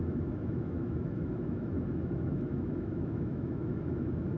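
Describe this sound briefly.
Steady cabin drone of a Boeing 737-900ER in flight, heard from a main-cabin seat: a deep, even rumble of CFM56-7B engine and airflow noise that does not change.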